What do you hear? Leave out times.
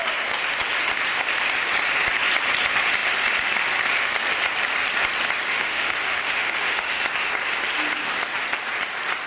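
Audience applauding.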